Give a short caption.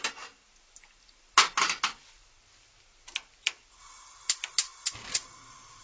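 Cooking liquid poured from a ceramic baking dish into a stainless steel saucepan, with knocks of cookware set down on the stove's cast-iron grates.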